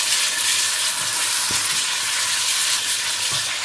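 Tomato sauce with paprika sizzling as it fries in a pot, stirred with a wooden spoon: a steady frying hiss with a couple of soft knocks.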